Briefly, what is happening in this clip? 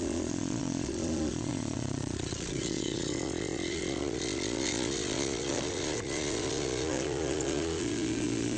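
Kawasaki dirt bike engine heard from on the bike, revving up and dropping back over and over as the throttle is opened and closed through the gears.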